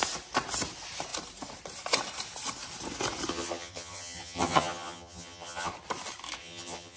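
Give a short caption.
A sheet of paper rustling and crinkling as it is folded and creased by hand, in irregular soft crackles.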